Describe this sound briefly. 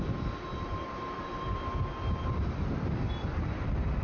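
Boeing 777-300ER jet engines running loud during the landing roll, spoilers up.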